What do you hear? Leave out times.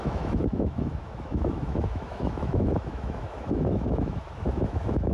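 Wind buffeting the camera microphone: loud, low, irregular gusts with no steady tone.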